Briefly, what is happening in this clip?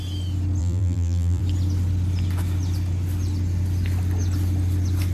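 Small birds chirping in short calls.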